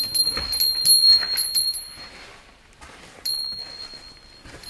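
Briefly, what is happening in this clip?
A small bell, likely a bear bell carried by the walker, jingling in a steady rhythm in time with footsteps on a dirt and gravel path.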